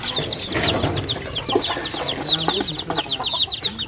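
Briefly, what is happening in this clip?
A brood of chicks peeping nonstop in a dense stream of short, high notes, with a hen clucking low now and then among them.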